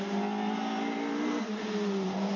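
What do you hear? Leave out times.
Ford Fiesta Mk1 race car's naturally aspirated 1.8-litre Zetec four-cylinder running hard at high revs under load. Its pitch rises and dips.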